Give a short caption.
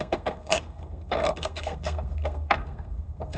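Hands and a plastic trim pry tool tucking a thin cable in behind a car's headliner edge and rubber door seal: a run of small irregular scratches, clicks and rubbing of plastic, rubber and cable.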